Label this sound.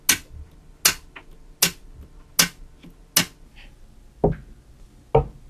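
magnetic balls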